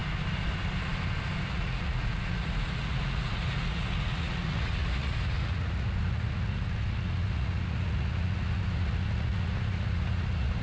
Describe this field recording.
Un orage qui arrive, un tracteur qui tourne... Zoom H4 / binaural (soundman).